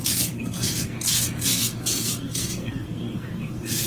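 White athletic tape being pulled off its roll in a series of short peeling pulls, about three a second, stopping about two and a half seconds in and starting again near the end.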